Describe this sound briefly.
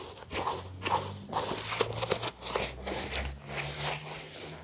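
Sneaker handled close to the microphone: fingertips tapping and scratching on the shoe and fiddling with its laces, in a busy, irregular run of small taps and crackly scrapes.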